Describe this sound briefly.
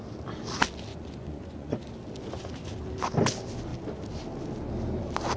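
MAN TGX truck's diesel engine running steadily at low speed, heard from inside the cab, with a few short sharp clicks or knocks scattered through.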